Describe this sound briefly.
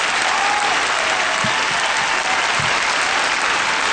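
Concert audience applauding, with cheers rising over the clapping.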